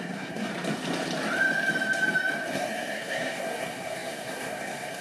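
Bimby (Thermomix) kitchen processor running, its blades blending cooked pumpkin, dark chocolate chunks and oil: a loud, steady motor whine with churning, and a higher whine about one and a half seconds in.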